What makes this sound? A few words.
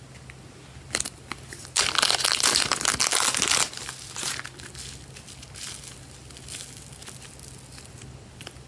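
plastic bag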